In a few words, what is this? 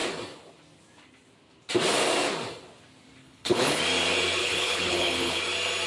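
pressure washer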